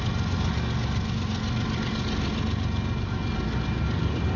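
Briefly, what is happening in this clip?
Diesel locomotive at the tail of a double-stack freight train passing close by: a steady low engine rumble with wheel-on-rail noise.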